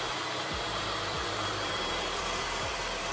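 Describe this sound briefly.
Ecovacs T10 Omni robot vacuum running: a steady whir of its suction fan with a faint high whine over it.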